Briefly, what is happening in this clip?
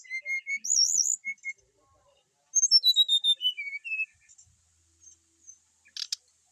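Brown-chested jungle flycatcher singing.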